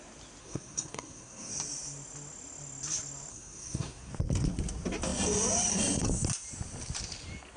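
Movement and handling noises of someone carrying a metal bowl out through a doorway and walking. Scattered clicks and knocks come first, then a louder stretch of rustling and knocking for about two and a half seconds around the middle.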